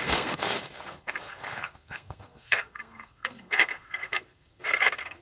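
Handling noise: irregular rubbing and scraping broken by small clicks and knocks.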